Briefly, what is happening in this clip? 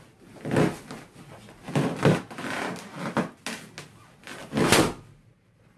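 Large latex balloon squeaking, rubbing and thumping under a person's weight as they sit and bounce on it, in irregular bursts that come and go.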